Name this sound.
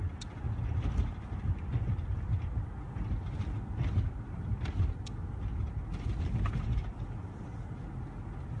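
car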